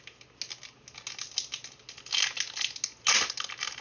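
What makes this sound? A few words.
card pack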